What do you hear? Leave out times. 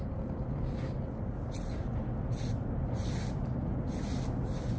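Outdoor downtown city ambience: a steady, fluctuating low rumble of traffic.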